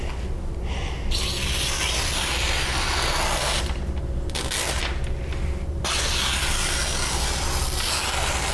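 Freshly sharpened Moritaka Aogami Super gyuto knife slicing through a hanging sheet of magazine paper: two long hissing slices, the first starting about a second in and the second about six seconds in. This is a paper-cutting test of the edge left by a 5000-grit Shapton Kuromaku whetstone, and the cut is a clean one.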